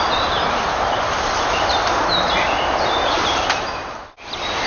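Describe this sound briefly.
Steady outdoor background hiss with scattered small birds chirping and singing throughout.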